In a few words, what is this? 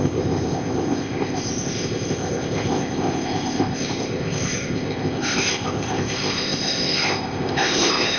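train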